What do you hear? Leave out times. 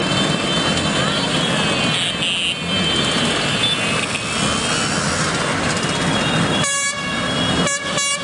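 A long stream of Vespa scooters riding past, their small engines running together in a dense, steady din, with scooter horns beeping now and then.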